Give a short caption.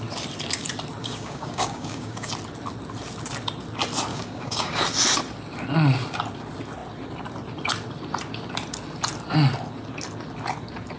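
Close-miked biting and chewing of a grilled ribeye steak eaten by hand: wet, smacking mouth sounds with scattered small clicks.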